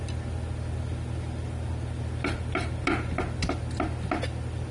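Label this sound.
cleaver chopping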